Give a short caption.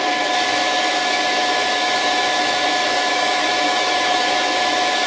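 Steady fan whir with a constant high-pitched whine, from a power inverter running an AC load off a 12 V LiFePO4 battery.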